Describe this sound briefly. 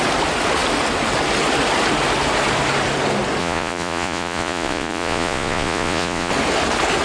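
Outdoor ambience in separate cuts.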